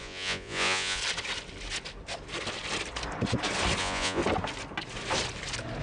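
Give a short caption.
Wood-wool packing straw rustling and crackling as small paper-wrapped packages are pulled out of it one after another, in irregular bursts.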